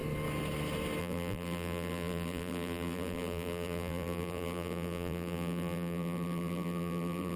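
1967 Chrysler 9.2 hp two-stroke outboard motor running at speed under way, a steady drone whose pitch sags slightly for a few seconds and then settles back.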